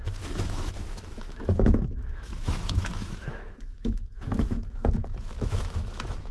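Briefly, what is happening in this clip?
Rummaging through dumpster contents: packaging rustling and crinkling, with repeated knocks and thuds as items are moved and dropped.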